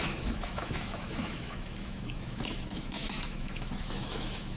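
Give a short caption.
Irregular light clicks and taps, about a dozen scattered across the stretch, over a faint steady high-pitched whine and low hum.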